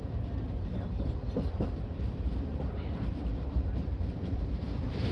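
Train running across a steel bowstring-girder bridge, heard from on board: a steady low rumble with the clatter of wheels over the rails.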